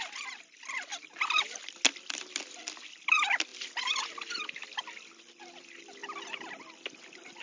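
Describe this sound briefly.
Shallow stream water trickling and splashing as hands feel about under riverbed stones, with a couple of sharp knocks of stone on stone.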